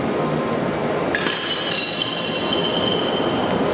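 Steady hubbub of a busy shopping-mall atrium, with a bright ringing chime about a second in: several high tones struck at once that die away over about two seconds.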